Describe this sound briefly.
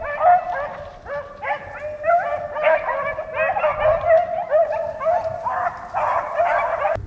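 A pack of rabbit-hunting hounds baying hard on a rabbit's trail, many voices overlapping almost without a break.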